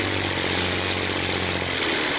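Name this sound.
tank engine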